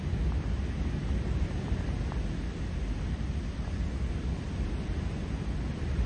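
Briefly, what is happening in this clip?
Heavy storm surf breaking along the shore and around a pier, a steady low rumble of crashing water mixed with wind buffeting the microphone.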